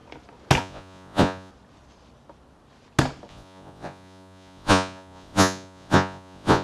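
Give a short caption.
Solid-wood side of a PVC-pipe roller table knocked down by hand onto its broomstick shafts during a dry fit: about ten sharp wooden knocks.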